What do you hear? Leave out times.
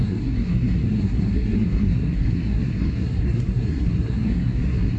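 Steady low rumble inside an airliner cabin in flight: jet engines and airflow heard from a window seat.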